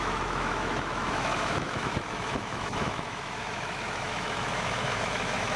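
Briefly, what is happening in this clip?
Ford LNT8000 vacuum truck's diesel engine running steadily.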